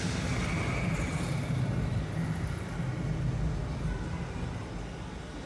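A loud, deep rumble with a hiss above it, starting suddenly and easing off slowly toward the end.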